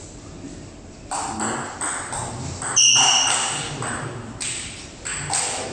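Table tennis rally: the celluloid-type ball clicks in quick alternation off the bats and the table, about two to three hits a second, with room echo. A short high squeak about two and a half seconds in is the loudest sound.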